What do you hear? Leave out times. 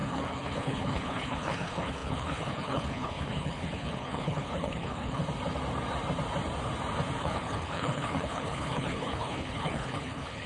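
Thameslink Class 700 (Siemens Desiro City) electric multiple unit passing close by.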